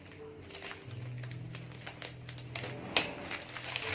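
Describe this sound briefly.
Bouquet wrapping paper crinkling and rustling as it is folded and handled.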